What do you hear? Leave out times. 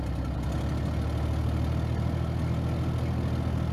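Mack six-cylinder turbo diesel engine of a dump truck idling steadily just after starting.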